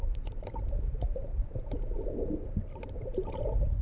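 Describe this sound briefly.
Muffled underwater sound picked up by a GoPro held under the water: a continuous low rumble and sloshing of moving water, with scattered small clicks and knocks.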